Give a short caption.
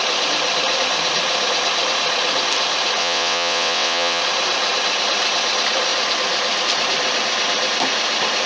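Steady engine hum, as from an idling car, unchanging in level throughout.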